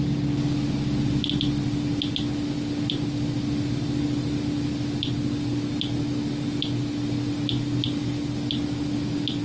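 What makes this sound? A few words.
Geiger counter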